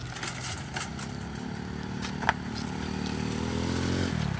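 A motor vehicle's engine passing by: it grows louder and slowly rises in pitch, then drops sharply in pitch near the end as it goes past. There is a single sharp click about halfway through.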